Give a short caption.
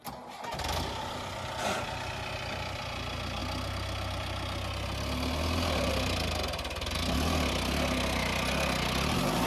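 Diesel engines of a JCB 3DX backhoe loader and a Mahindra Arjun 605 tractor running steadily, with scattered knocks and clanks as the backhoe digs stony soil.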